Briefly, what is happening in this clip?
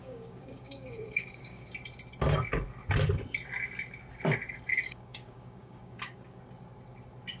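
Kitchenware being handled on a counter: scattered clicks and knocks of glass and dishes.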